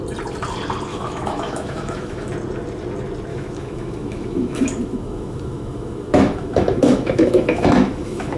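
Freshly brewed coffee poured from a glass coffee-maker carafe into a ceramic mug, a soft splashing pour lasting a couple of seconds. About six seconds in come several sharp knocks and clinks, the loudest sounds here.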